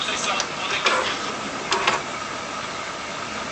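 Bang & Olufsen Beosound 9000 CD changer's carriage mechanism driving the lit disc clamp along its row of discs to the next position, heard faintly with a few short clicks in the first two seconds.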